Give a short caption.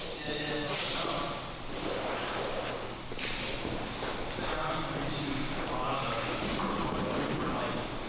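Brazilian jiu-jitsu grappling on padded mats: thuds of bodies shifting and landing on the mat and rustling of heavy gi cloth, with voices talking throughout in a large echoing hall.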